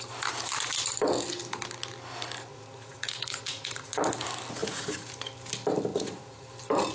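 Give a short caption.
Clinks and knocks of a metal pot lid and paint cans being handled on a table.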